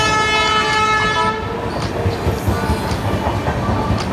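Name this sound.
train horn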